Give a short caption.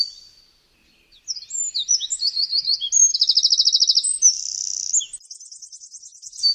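Eurasian wren singing.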